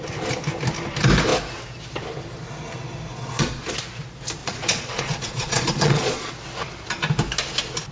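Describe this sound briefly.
Irregular clicking, snipping and rustling of wire strippers working the ends of solid copper Romex conductors at a ceiling box.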